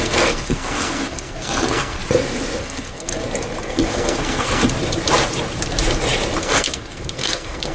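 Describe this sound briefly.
A 1/4 inch BSP high-speed-steel die turned by hand in a die holder on a lathe, cutting a thread. Irregular metallic clicks, scrapes and knocks come as the holder is worked round with a bar.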